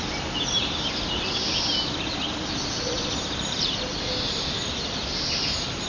Frigiliana, Málaga, Spanien - Easter Sunday morning in small village in Analucia
TASCAM DR-100mkII with integrated Mics